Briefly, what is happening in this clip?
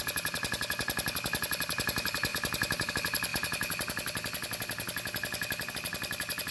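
A belt-driven single-cylinder air compressor pump and its electric motor running steadily.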